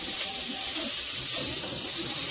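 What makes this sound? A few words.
frying bacon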